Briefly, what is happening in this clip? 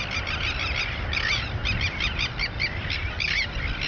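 Dense, continuous chorus of calls from a large flock of seabirds, over a low rumble of wind on the microphone.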